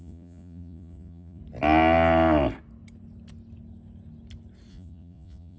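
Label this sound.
animal call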